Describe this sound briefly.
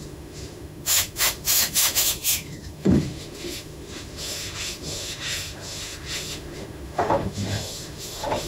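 Cloth wiping the oily metal door lip of a coffee roaster after a spray of cleaner.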